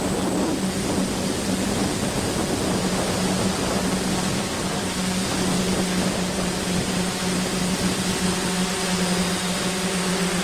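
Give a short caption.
DJI F550 hexacopter's six motors and propellers humming steadily in a hover, picked up by a camera mounted on the drone itself.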